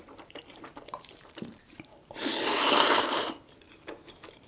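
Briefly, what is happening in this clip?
Slurping instant ramen noodles.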